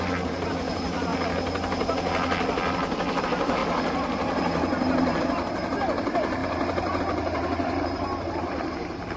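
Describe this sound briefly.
Low-flying two-bladed light military helicopter, its rotor and engine running loud and steady overhead, with people's voices underneath.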